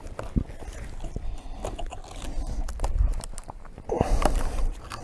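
Paracord being pulled and wrapped around a pine pole and tree trunk: dry scraping and crunching of the cord on bark, with scattered small clicks.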